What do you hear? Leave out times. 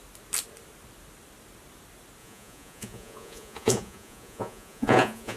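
Thin steel cutting dies handled by hand: picked from a pile and set down on a sheet, giving scattered light metallic clicks and clinks, some single, some in quick clusters.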